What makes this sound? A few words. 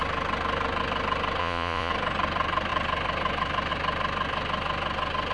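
tractor engine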